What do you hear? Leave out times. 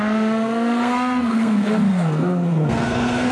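Honda Civic four-cylinder rally car engine revving hard, its pitch climbing and dropping over and over through gear changes and braking into corners.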